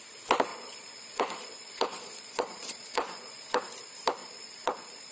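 A hand beater knocking on the base of a sugar palm (aren) flower stalk in a steady rhythm, about nine sharp knocks roughly two-thirds of a second apart. This is the first beating of the stalk, which opens its pores so that it yields palm sap when it is later tapped.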